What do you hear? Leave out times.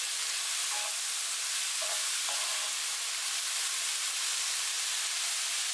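Chopped green chillies and onion frying in perilla oil in a pan, a steady sizzling hiss, stirred with a wooden spoon.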